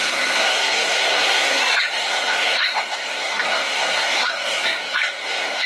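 Small long-haired dog giving about six short, high yaps, one every second or so, over a steady rushing noise that drops in level about one and a half seconds in.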